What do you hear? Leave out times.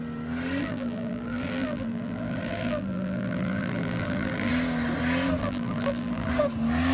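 Four-wheel-drive engine revving hard under load while the tyres spin and claw up a rutted track, its pitch rising and falling over and over.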